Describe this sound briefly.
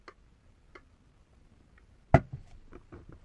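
Typing on a mechanical keyboard: a few light, scattered keystrokes.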